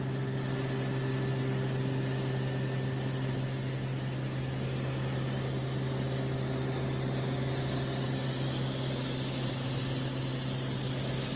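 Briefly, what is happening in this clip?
Steady, loud drone of a heavy engine running at a constant speed.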